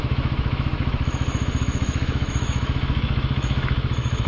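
Motorcycle engine running steadily at low revs, an even low throb with no change in pitch.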